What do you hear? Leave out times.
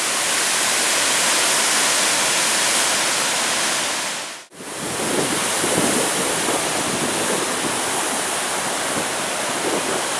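Sea surf and gusting wind on the microphone, a steady rushing noise.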